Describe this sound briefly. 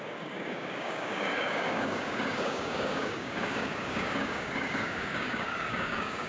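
JR West 683-series electric limited express train, twelve cars, passing at speed on snow-covered track: a steady rush of wheel-on-rail noise with clatter over the rail joints.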